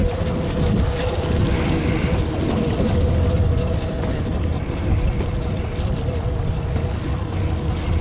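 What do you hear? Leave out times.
Wind rumbling on the microphone and water lapping against a small fishing boat, over a steady motor hum.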